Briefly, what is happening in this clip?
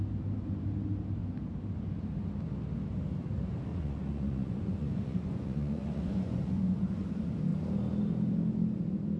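A steady, low engine hum that runs unbroken, with a slightly drifting pitch.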